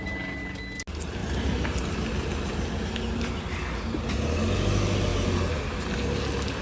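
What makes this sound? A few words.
motorhome engine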